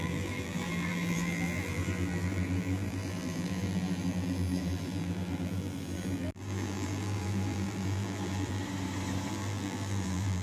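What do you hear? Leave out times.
Kubota rice combine harvesters' diesel engines running steadily under load as the machines crawl slowly through boggy paddy mud.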